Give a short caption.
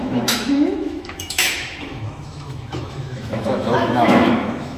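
Low voices talking around a dinner table, with several short clinks of metal cutlery and a ladle against china plates and a steel serving pot as food is dished up.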